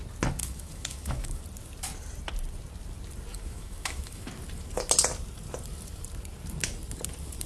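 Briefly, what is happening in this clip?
Kitchen handling sounds: scattered clinks and knocks of ingredients and utensils against a stainless steel mixing bowl and saucepan, over a low steady hum.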